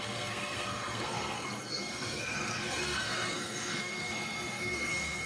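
Table saw ripping a glued-up solid cherry leg blank, the blade cutting steadily through the wood. A thin steady whine joins the sound about one and a half seconds in.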